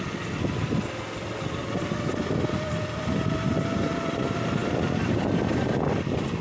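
Motorbike engine running while riding, with a whine that rises slowly in pitch, and wind rumbling on the microphone.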